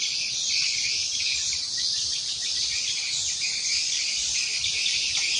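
Continuous high-pitched chorus of insects, steady and dense throughout.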